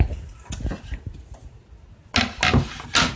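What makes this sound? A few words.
handling noise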